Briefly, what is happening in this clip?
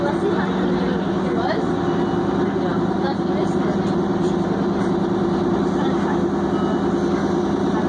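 Crown Supercoach Series 2 school bus engine idling while parked, a steady hum heard from inside the cabin.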